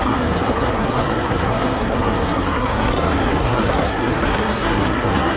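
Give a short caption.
Onboard sound of a radio-controlled monster truck driving over rough asphalt: a steady rumble of tyres and drivetrain with a high motor whine.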